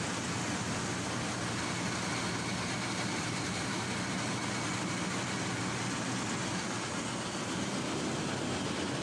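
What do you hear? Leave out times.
Small silage chopper-baler running steadily, its electric-motor-driven chopping rotor and feed rollers giving a continuous machine noise.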